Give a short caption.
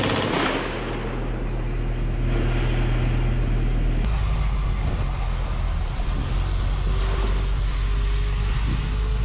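Diesel engine of a Stryker-based Sgt Stout air defense vehicle running steadily.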